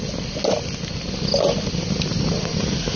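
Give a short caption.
Campfire crackling and hissing under grilling fish.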